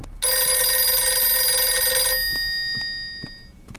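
Old-style rotary desk telephone bell ringing once for about two seconds, then dying away, an incoming call. It is preceded by a brief thump and ends with clicks as the handset is grabbed.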